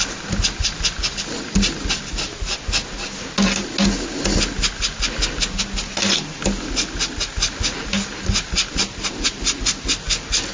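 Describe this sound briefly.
Sponge loaded with dry pastel rubbed and dabbed along the edges of a foamiran leaf.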